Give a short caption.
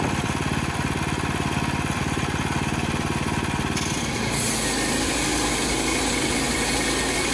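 Woodland Mills portable band sawmill's small gasoline engine running steadily.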